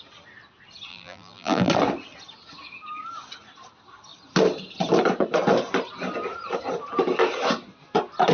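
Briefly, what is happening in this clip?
Beagle puppy playing on a concrete floor: irregular clicks and scuffling in bursts, with a few short high chirps now and then.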